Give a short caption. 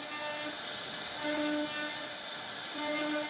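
CNC router spindle carving a repeating relief pattern into a wooden panel.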